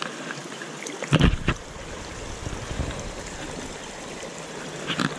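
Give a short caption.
A shallow river runs steadily around a wading angler.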